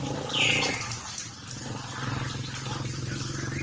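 A newborn monkey gives a single short, high squeak that falls in pitch about half a second in, over a steady low hum.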